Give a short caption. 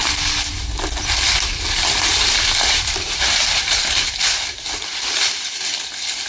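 Footsteps crunching and rustling through dry leaf litter and brush, in an irregular run of crackly strokes.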